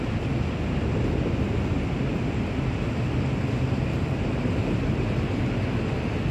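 Steady hiss of heavy rain over a high-rise city, with a low rumble underneath that does not change.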